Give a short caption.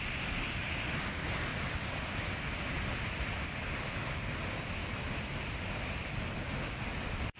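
Waterfall: a heavy mass of water pouring over rock and crashing into a plunge pool, a loud, steady rush of water.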